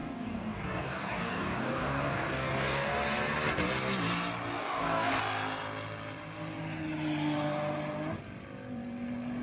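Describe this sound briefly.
Twin-turbocharged Mustang GT making a drag-strip pass: the engine pulls hard at full throttle, its pitch climbing and dropping back with each upshift.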